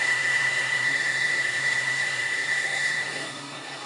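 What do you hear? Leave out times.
Upright bagged vacuum cleaner running over carpet: a steady motor hum with a high whine, its loudness swelling and dipping gently as it is pushed back and forth.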